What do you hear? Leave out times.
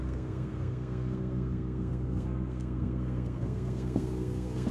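Boat outboard motor running steadily under way.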